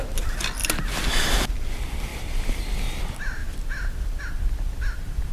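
A bird calling outdoors: five short calls in a row, about half a second apart, starting a little past the middle. Before them, in the first second and a half, there is a rustling noise with a few clicks.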